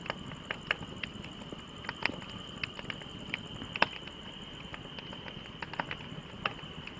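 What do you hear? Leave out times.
Wood fire crackling.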